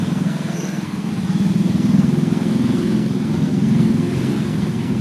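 A motor running steadily with a low rumble and a fast flutter.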